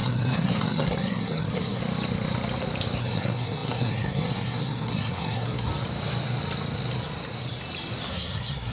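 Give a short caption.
Steady high-pitched chorus of insects.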